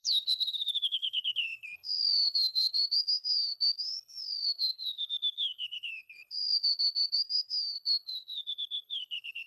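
Golden-bellied gerygone (remetuk laut) singing loudly: three phrases of quick, clear whistled notes, each phrase running steadily downward in pitch.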